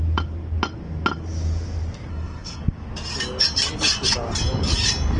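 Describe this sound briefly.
A hammer tapping concrete kerb stones into line.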